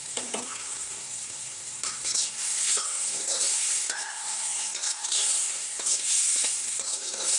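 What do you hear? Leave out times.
A flat spatula stirring and scraping a masala of onions and ground spices frying in a black iron kadai: a steady sizzle under short, repeated scraping strokes against the pan.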